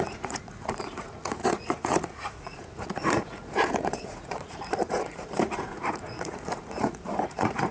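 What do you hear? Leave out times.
Box cutter scoring and slitting the packing tape on a cardboard shipping box: scattered scratches, clicks and short tearing strokes.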